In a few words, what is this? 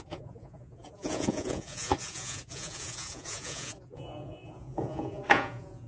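hammer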